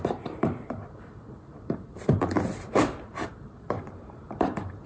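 Scissors cutting along the edge of a cardboard product box: a string of short, uneven snips and clicks, about a dozen, with quiet pauses between them.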